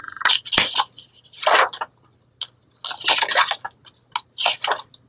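Paper pages of a ring-bound planner being turned by hand: several short rustles of paper, with two sharp clicks in the first second.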